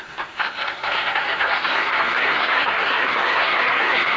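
Audience applause: a few separate claps at first that swell within about a second into steady, dense clapping.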